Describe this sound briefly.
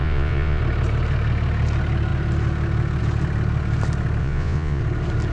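Nissan GU Patrol's TD42 turbo-diesel straight-six engine running steadily at idle, with no revving.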